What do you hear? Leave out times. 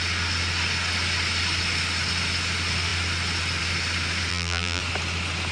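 Diesel local train pulling out of a station and gathering speed, heard from an open carriage window.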